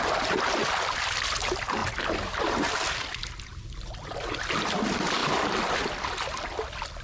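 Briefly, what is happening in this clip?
Shallow water splashing and sloshing as a hooked fish is hauled in and grabbed by hand.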